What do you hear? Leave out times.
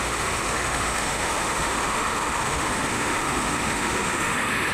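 Large truck engine idling steadily.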